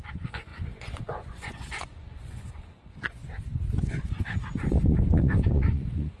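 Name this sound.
dog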